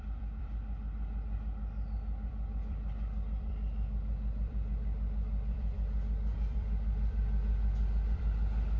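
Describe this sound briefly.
EMD GP7 diesel-electric locomotive's 16-cylinder two-stroke 567 engine running as the locomotive moves along the track.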